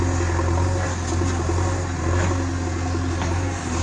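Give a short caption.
JCB 3DX Eco backhoe loader's diesel engine running steadily under load while the backhoe digs.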